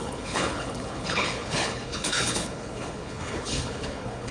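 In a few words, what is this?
glassware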